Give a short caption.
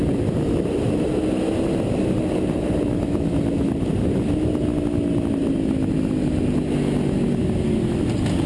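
Aprilia Tuono V4R's V4 engine running under way, heard onboard. Its pitch falls and rises several times as the bike slows for bends and pulls out again.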